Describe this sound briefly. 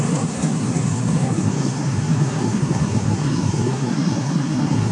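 Steady jet airliner cabin noise during descent on approach: a deep, even rush of engine and airflow noise, with a faint high engine whine above it that shifts in pitch a couple of times.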